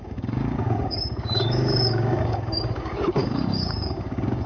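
Motorcycle engine running steadily at low revs, with short high-pitched squeaks coming and going over it.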